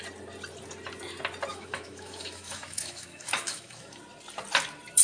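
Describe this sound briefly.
Wet squishing and dripping of a raw whole chicken being rubbed and turned by hand in a liquid marinade on a plate.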